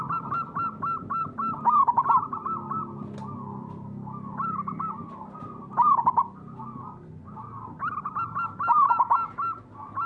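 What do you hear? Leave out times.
Zebra doves (perkutut) cooing: phrases of quick staccato coos.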